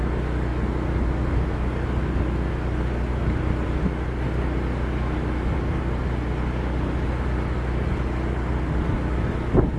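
A moored tall ship's engine running steadily, a low even hum. A sharp knock comes about nine and a half seconds in, followed by a few smaller bumps.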